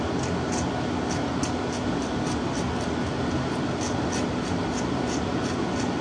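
Hobby knife blade gently scraping the edge of a plastic model part: short, light scratching strokes, about three or four a second, over a faint steady hum.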